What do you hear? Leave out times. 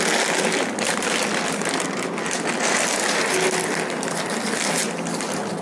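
Plastic packaging crinkling and rustling: a black plastic courier mailer and a clear polythene garment bag are handled and opened as a folded jacket is pulled out of them.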